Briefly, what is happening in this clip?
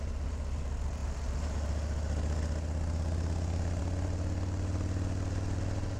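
Harley-Davidson Low Rider S motorcycle's V-twin engine running steadily and low-pitched while riding.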